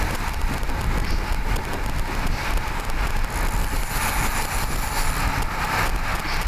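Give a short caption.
Steady wind rush and low buffeting on a bike-mounted camera's microphone as a road bike rides at speed in a group.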